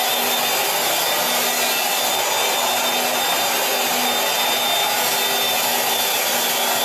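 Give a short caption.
Electric power planer running steadily as it shaves the rail of a surfboard foam blank, a continuous even noise with a low hum that breaks off now and then.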